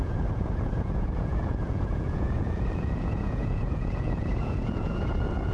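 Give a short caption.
Speedboat running at speed, its engine masked by heavy wind buffeting on the microphone.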